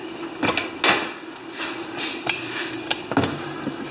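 Clicks and knocks from a caged work lamp being unplugged and its plug pulled from the outlet: a few sharp clicks, the clearest about a second in and another near the end, over a faint steady hum.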